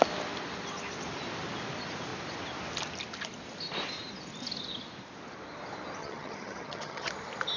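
Outdoor ambience: a steady hiss, with short high bird calls about halfway through and again near the end, and a few light taps.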